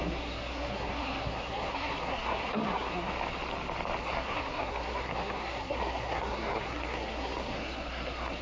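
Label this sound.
car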